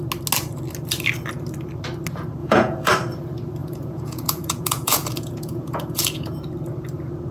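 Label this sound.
air fryer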